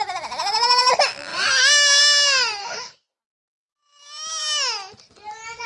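Baby crying in long wailing cries whose pitch wavers and trembles. About three seconds in the sound cuts out completely for about a second, then a falling cry follows.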